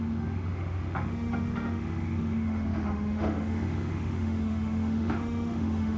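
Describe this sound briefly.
Case CX225SR tracked excavator working: its diesel engine runs steadily, the pitch wavering slightly as the hydraulics take load while the boom and bucket move.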